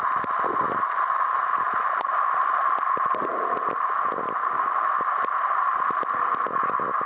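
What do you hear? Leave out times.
Steady gurgling, rushing water noise with many small scattered clicks throughout.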